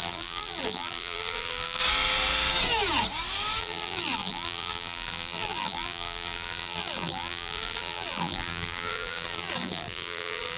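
Handheld rotary tool with a small cut-off disc cutting through a car's plastic front bumper. Its high whine drops and climbs back every second or so as the disc is pressed into the cut, turning uneven near the end.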